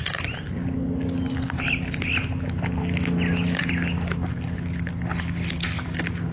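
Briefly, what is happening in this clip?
An Alaskan malamute crunching a raw chicken foot, its bones cracking in sharp, irregular snaps. Birds chirp now and then, over a steady low hum.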